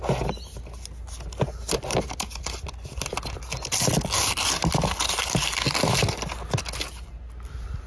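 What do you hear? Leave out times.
Hands handling the packaging and power adapter: scattered clicks and knocks.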